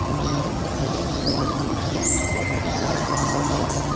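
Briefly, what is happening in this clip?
Many birds chirping in dense, quick, high-pitched calls, over a steady low hum.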